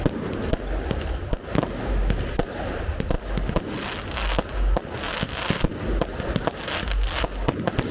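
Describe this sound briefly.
Aerial fireworks going off in quick succession: a dense run of sharp bangs from bursting shells over low launch thuds, with stretches of hiss and crackle.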